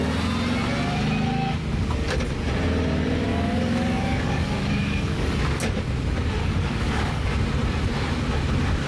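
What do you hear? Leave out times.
Car engine and drivetrain heard from inside the cabin while driving.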